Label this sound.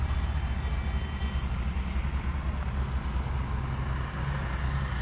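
bus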